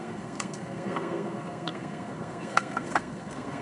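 Light, sharp clicks and taps of a chainsaw's metal parts being handled as it is put back together: a handful of scattered clicks, the loudest two close together near the end.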